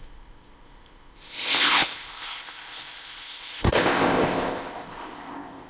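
A 13g F2 firework rocket from Celtic Fireworks' Insanity pack: a short whoosh as it goes up, then about two seconds later a single sharp bang as it bursts, with a rush of noise fading away over the next second and a half.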